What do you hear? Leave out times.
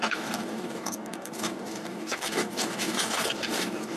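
A small cardboard parcel being opened by hand and its plastic wrapping pulled off.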